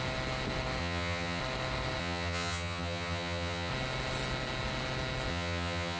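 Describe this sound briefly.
Steady electrical mains hum with hiss, with a few faint clicks and taps from handling plastic lotion tubes and bottles.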